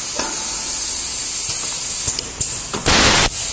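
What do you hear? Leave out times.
Pneumatic wire label folding machine cycling.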